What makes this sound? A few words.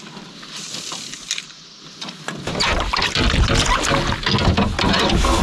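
canoe paddle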